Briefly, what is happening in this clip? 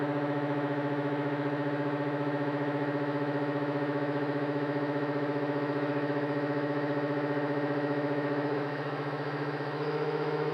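The RC airship's small electric motors and propellers humming steadily, heard from its onboard camera.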